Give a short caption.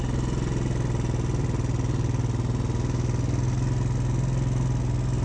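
ATV engine running steadily, heard close up.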